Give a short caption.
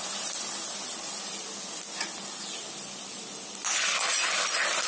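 Hot oil tempering sizzling as it is poured onto cooked, mashed greens.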